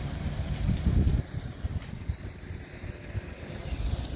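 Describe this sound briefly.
Steady low road-traffic rumble.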